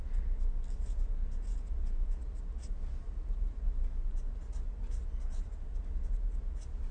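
Marker pen writing on paper in many short, quick strokes, over a steady low hum.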